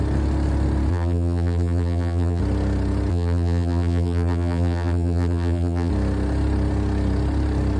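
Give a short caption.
Predator 212cc single-cylinder four-stroke engine on a long-tail mud motor, running steadily at a constant speed, pushing the boat along.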